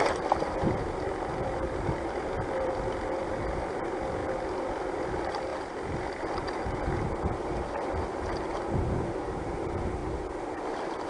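Riding noise from an electric-assist bicycle on a quiet street: tyres on tarmac and wind rumbling on the handlebar camera's microphone, with a faint steady hum that fades about halfway through.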